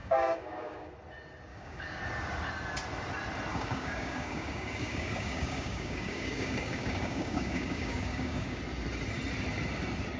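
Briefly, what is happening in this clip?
Brightline passenger train with Siemens Charger SCB-40 diesel locomotives.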